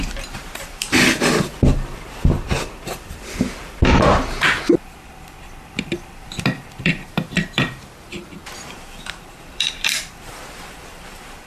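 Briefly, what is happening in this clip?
Small steel nuts and hand tools clinking on an aluminium cylinder head, with runs of quick ratchet clicks from a torque wrench tightening the head nuts. The sounds come in short clusters of knocks and clicks.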